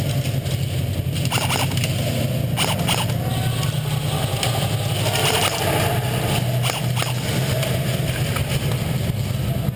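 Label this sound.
airsoft gun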